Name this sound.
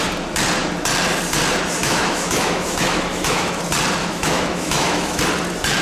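forging hammer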